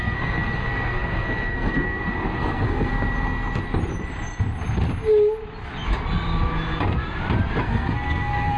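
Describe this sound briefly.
Rear-loader garbage truck (Peterbilt 320 with a Heil 5000 body) working its hydraulics.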